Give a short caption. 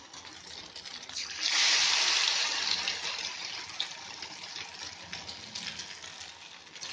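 Batter-coated chicken pinwheel samosas deep-frying in hot oil in a wok.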